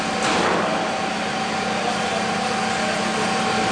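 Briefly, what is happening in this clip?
An engine running steadily with a constant hum and whine, broken by several short bursts of hissing noise.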